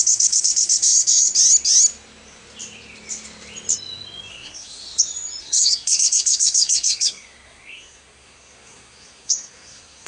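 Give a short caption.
Male olive-backed sunbird singing.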